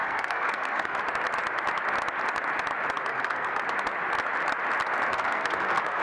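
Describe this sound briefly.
Audience applauding steadily: many hands clapping in a dense, loud, unbroken wash.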